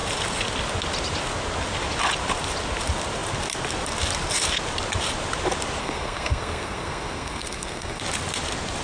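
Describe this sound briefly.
Small conifer twigs being snapped and rustled by hand as kindling.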